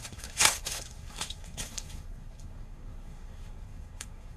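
Foil trading-card pack wrapper crinkling as it is torn open and handled, with two loud crackles in the first second and fading off after about two seconds. After that come only a few faint ticks as the cards are handled.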